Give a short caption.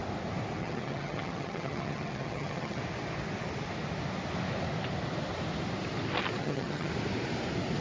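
Ocean surf breaking and washing up over a beach of rounded stones: a steady rush of waves.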